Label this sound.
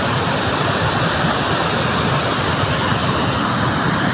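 stream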